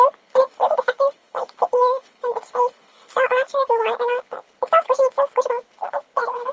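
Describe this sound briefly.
A young person talking in a very high-pitched voice, in short phrases with brief pauses.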